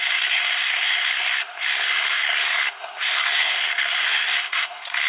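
Hand file rasping along an aluminium bar held in a vise, in long steady strokes broken by three brief pauses.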